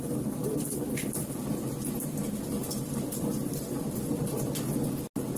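Wood fire burning in a fireplace: a steady low rush of flames with scattered sharp crackles and pops from the burning logs. The sound cuts out for an instant about five seconds in.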